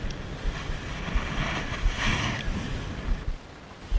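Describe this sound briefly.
Wind buffeting the microphone, with low thumps and a steady rush of water, and several short hissy bursts higher up.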